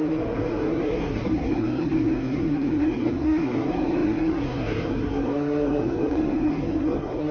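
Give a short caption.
Kawasaki ZX-25R's inline-four engine running under load on a hill climb in third gear.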